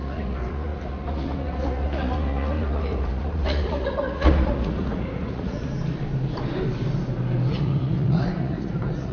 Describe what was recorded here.
temporäre klanginstallation zu plan08 von johannes s. sistermanns in den paternostern der volkshochschule köln, soundmap nrw: social ambiences, art places and topographic field recordings